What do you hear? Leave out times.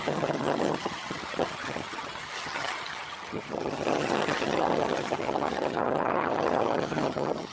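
Small waves washing up onto a sandy beach, coming in several long surges that swell and fall back, with wind on the microphone.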